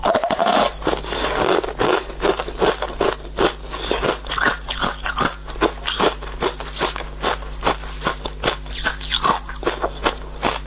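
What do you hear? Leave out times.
Frosty chunks of ice being bitten and chewed close to a clip-on microphone: dense, continuous crunching with many sharp crackles.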